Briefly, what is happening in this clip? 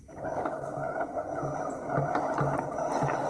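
Axial SCX10 Trail Honcho 1/10-scale RC crawler's motor and gears whining as it drives over river rocks, with its tyres and chassis clicking and knocking on the stones.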